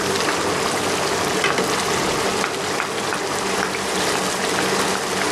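Chicken masala frying in a nonstick karahi, a steady sizzling hiss with scattered small pops. The yogurt's water has nearly cooked off.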